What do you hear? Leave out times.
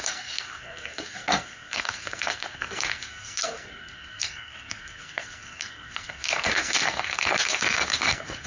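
Packaging being handled: a small cardboard box opened with scattered scrapes and taps.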